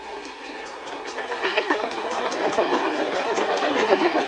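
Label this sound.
passenger train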